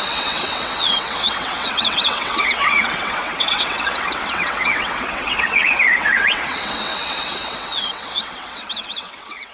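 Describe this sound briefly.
Forest ambience: several birds calling over a steady hiss, with rapid chirps, a held whistle and quick falling notes.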